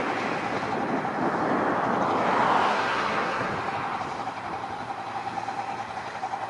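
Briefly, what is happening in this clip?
Road traffic passing close by.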